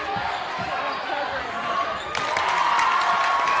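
Basketball game in a gym: a basketball dribbled on the hardwood court over the chatter and shouts of the crowd. The crowd grows louder a little over two seconds in.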